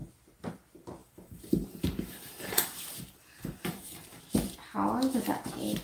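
Wooden stir stick scraping and knocking against the sides and bottom of a plastic mixing cup as two-part epoxy resin is stirred: a run of light, irregular clicks and scrapes. A voice speaks briefly near the end.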